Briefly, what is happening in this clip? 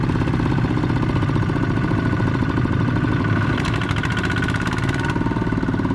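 Kubota ZT155 single-cylinder diesel engine on a two-wheel walking tractor running under load as it drags a loaded trailer through deep mud. Its note shifts up and down a few times.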